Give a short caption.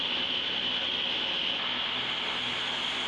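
Homemade belt grinder running as a steel knife blank is ground against the abrasive belt.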